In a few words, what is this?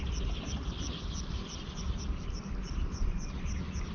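insect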